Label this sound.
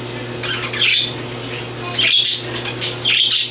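budgerigar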